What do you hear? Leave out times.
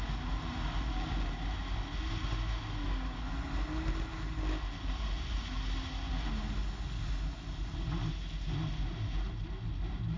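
Jet ski engine running hard at speed, its pitch swinging up and down again and again as the throttle is eased and opened, over a steady rush of water and wind.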